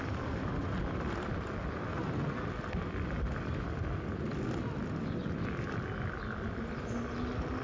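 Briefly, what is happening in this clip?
Steady rumble and rattle of an electric scooter's tyres running over a paving-stone street.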